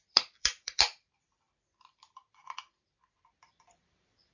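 Aluminium drink can (Arizona Grapeade) being opened: the tail of the opening hiss, then four quick sharp metallic clicks of the pull tab, followed by a few faint ticks.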